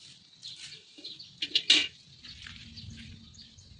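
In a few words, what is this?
bird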